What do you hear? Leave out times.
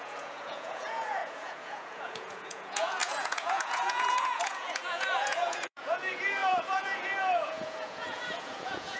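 Many voices shouting and calling over each other on a football pitch.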